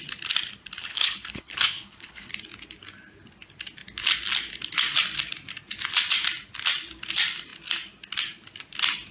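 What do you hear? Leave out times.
Stickerless 3x3 speed cube being turned fast in both hands.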